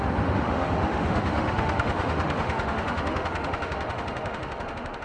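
Steam locomotive chuffing rapidly in even beats, growing steadily fainter and fading out at the end.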